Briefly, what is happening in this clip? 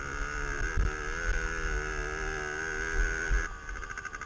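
Suzuki DS80's small two-stroke single-cylinder engine running at speed, its pitch rising and falling again and again as the throttle is worked through the gears. Wind rushes over the helmet-mounted microphone, with occasional low thumps.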